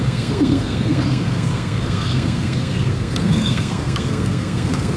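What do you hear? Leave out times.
Outdoor ambience.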